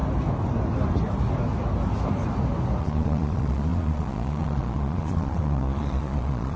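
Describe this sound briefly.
Outdoor street ambience: a steady traffic rumble with people's voices in the background, and a few brief clicks.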